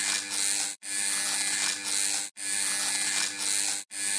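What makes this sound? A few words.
electric buzz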